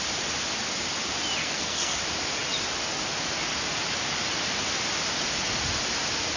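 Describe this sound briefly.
Steady rushing outdoor background noise, with a few faint, short high bird chirps scattered through it.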